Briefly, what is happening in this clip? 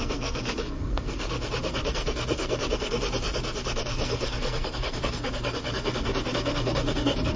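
Faber-Castell Polychromos coloured pencil rubbing on a colouring-book page in quick, short shading strokes. It makes a steady, soft scratching, with a few brief breaks where the pencil lifts.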